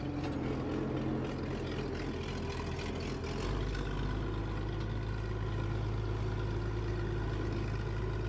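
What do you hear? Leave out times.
Farm tractor engine running steadily, heard from the driver's seat while the tractor is driven.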